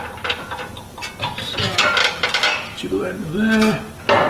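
Powder-coated 4 mm steel compressor guard clinking and knocking against the chassis as it is pushed up and lined up by hand: a run of light metal taps, with a louder clunk near the end.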